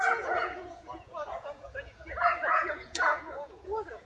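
A dog barking among people talking in the background, with one sharp crack a little after three seconds in.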